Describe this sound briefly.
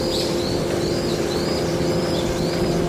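Small birds chirping in short scattered calls.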